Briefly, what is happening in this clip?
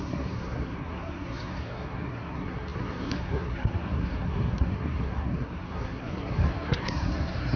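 Wind rumbling on the microphone.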